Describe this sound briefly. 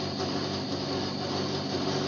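Automatic tea-roller milling machine running: a steady motor hum and high whine under a rapid metallic chatter.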